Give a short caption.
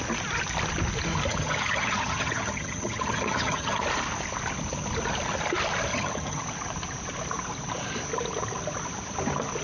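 Muddy water splashing and running in a flooded trench as a long PVC pipe is worked into it by hand.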